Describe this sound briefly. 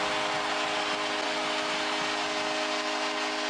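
Arena goal horn sounding one long, unbroken blast over a cheering crowd, signalling a home-team goal.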